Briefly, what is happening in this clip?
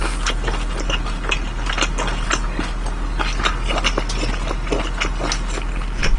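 Close-up chewing of battered fried pork (tangsuyuk): wet, crackly mouth sounds in many small irregular clicks.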